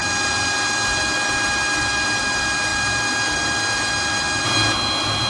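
Rotary melting furnace's burner firing steadily: a continuous roar with a steady high-pitched whine over it.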